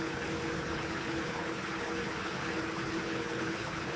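Airliner cabin noise: a steady rush of ventilation air and machinery drone, with a steady two-pitched hum running through it.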